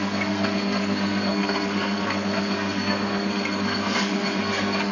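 Kitchen stand mixer running at a steady speed, its motor giving a constant even hum while it kneads soft butter with herbs and garlic into herb butter.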